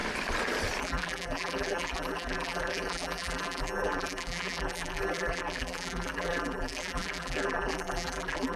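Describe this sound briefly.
Mountain bike being ridden along a dirt trail.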